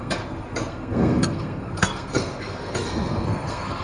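Metal hand tools clinking and knocking against a Bock bus AC compressor's metal housing: a string of sharp, irregular clicks, with a louder, duller knock a little over a second in.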